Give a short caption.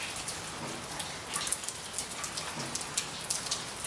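Steady rain, with many individual drops hitting a hard surface as sharp clicks, a few louder than the rest.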